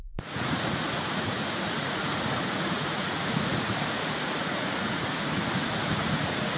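Torrent of muddy floodwater rushing through a washed-out dam spillway: a steady, loud rush of white water. It cuts in after a click and a short low hum under half a second in.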